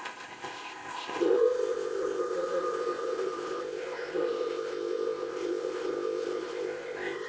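Steam locomotive chime whistle blowing one long blast, several notes sounding together as a steady chord. It starts abruptly about a second in over the rolling noise of the moving train and is held to the end.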